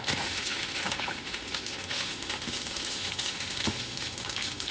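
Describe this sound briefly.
Raw shrimp sizzling in melted butter in a cast iron pan, a steady crackling fry, while a wooden spatula stirs them around.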